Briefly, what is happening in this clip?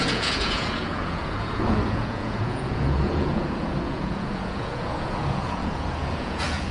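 City road traffic with buses and cars running past in a low, steady rumble.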